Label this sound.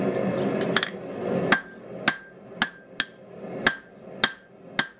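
hammer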